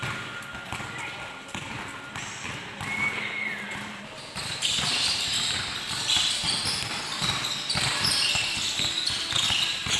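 Several basketballs bounced on a court floor as children dribble them, an irregular run of overlapping thuds.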